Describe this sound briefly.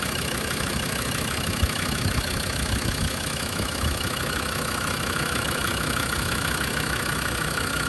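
Land Rover Defender 90's Td5 2.5-litre five-cylinder turbodiesel idling steadily, heard from over the open engine bay; a healthy idle, running as it should.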